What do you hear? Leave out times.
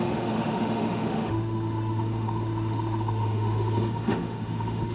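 Diesel engines of a Mahindra 585 DI tractor and a JCB 3DX backhoe loader running together in a steady hum. The engine note shifts a few times as the backhoe works.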